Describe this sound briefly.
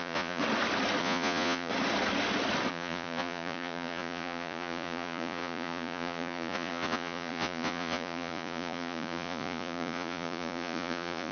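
Small waterfall and stream running, a steady, unbroken wash of water.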